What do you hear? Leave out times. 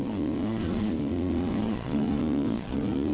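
Beta RR 450 enduro bike's four-stroke single-cylinder engine revving up and down under way, its pitch wavering as the clutch slips.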